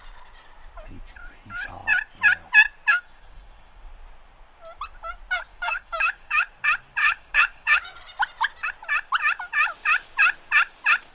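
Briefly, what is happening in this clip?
Merriam's wild turkeys calling: several runs of rapid, repeated notes, including gobbling.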